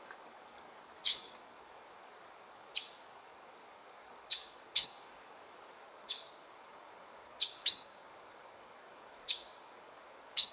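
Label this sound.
gnateater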